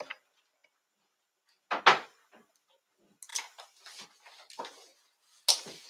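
Hands handling small adhesive Velcro pieces and their backing paper at a work table: a short loud rustle about two seconds in, scattered soft clicks and rustles after it, and another louder rustle near the end.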